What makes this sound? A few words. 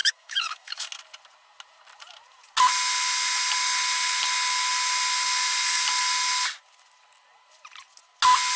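lathe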